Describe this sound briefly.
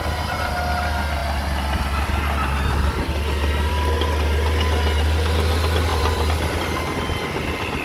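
Mitsubishi BD2J small crawler bulldozer's diesel engine running steadily under load as it pushes soil with its blade.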